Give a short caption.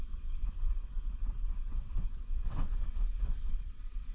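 Mountain bike ridden over a dirt singletrack: a steady rumble of wind buffeting the camera microphone and tyres rolling on the trail, broken by sharp knocks and rattles as the bike hits bumps.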